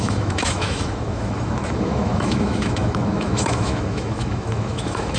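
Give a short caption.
Tennis rally.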